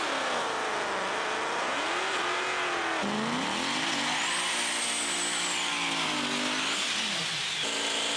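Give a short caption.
High-performance drag cars' engines revving hard, their pitch rising and falling again and again, with the sound changing abruptly several times as one car's revving gives way to another's.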